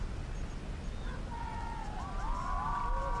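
Wind rumbling on the microphone, with several overlapping drawn-out tones that rise, hold and fall away from about halfway through.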